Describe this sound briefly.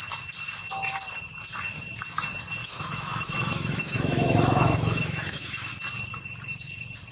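Forest chirping.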